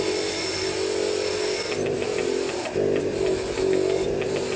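Wire brush wheel on a small bench grinder scrubbing rust off a steel open-end spanner: the motor's steady hum under a scratchy hiss, which drops out briefly about three seconds in and again near four and a half seconds as the spanner comes off the wheel.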